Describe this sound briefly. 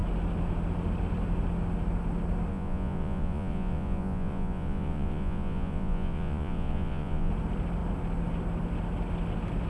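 Car driving along a highway, heard from inside the cabin: a steady drone of tyre and engine noise.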